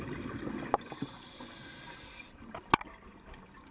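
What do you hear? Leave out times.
Scuba diver breathing through a regulator, heard through an underwater camera housing.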